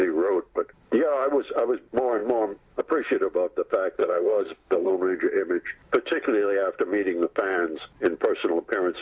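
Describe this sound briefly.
Only speech: a man talking steadily over a narrow-sounding telephone line, with short pauses.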